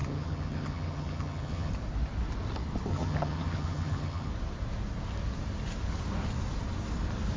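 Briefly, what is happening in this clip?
Wind rumbling on a GoPro's microphone over street traffic noise.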